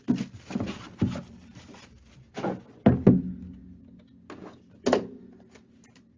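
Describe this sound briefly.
A sealed cardboard trading-card box being opened by hand.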